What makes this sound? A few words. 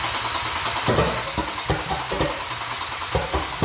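car engine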